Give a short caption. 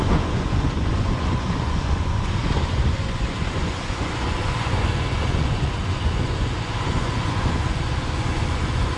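Motorcycle running along a road at a steady pace: a continuous deep rumble with a faint steady whine above it.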